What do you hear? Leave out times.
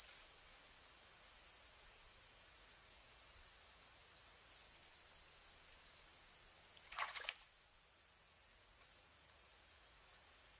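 A loud, steady, high-pitched insect drone, one unbroken tone.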